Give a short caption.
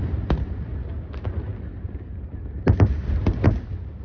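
Aerial firework shells bursting overhead.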